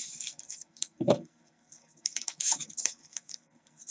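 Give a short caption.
Wrappers of 1989 Score football card packs being torn open and crinkled in gloved hands, in repeated rustling bouts, with cards shuffled out and a few soft knocks as they are set down on the table.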